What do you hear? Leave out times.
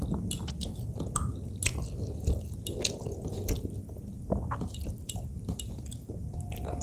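Close-miked chewing and wet mouth sounds of a person eating rice and fish curry, with many scattered short clicks.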